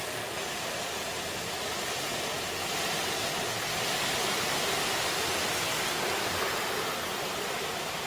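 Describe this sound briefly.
Steady rushing and splashing of water as cars drive through a flooded street, pushing bow waves and throwing spray, with car engines running underneath.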